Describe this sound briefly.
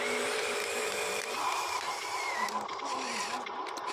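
Small electric drive motor and gearbox of a Huina RC dump truck whining steadily as the loaded truck drives, the pitch wavering slightly.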